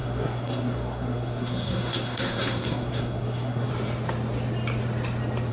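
Crunch of a bite into a raw apple about one and a half seconds in: a short run of crisp cracking with one sharp snap, followed by a few faint crunching clicks of chewing. A steady low hum sits underneath.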